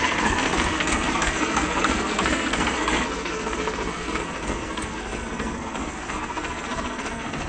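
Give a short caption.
TAFE Massey Ferguson 7250 DI tractor's three-cylinder direct-injection diesel engine idling steadily.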